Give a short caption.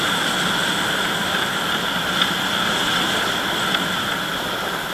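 A vehicle's engine running steadily on the move, mixed with road and wind noise on the riding camera's microphone, swelling a little now and then.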